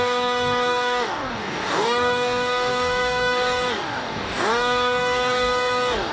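The motor and propeller of an FPV model plane, heard from on board, running at a steady high pitch. The throttle is cut about a second in, so the pitch falls steeply, then it is opened again and the pitch climbs back. This happens again at about four seconds, and the pitch drops once more near the end.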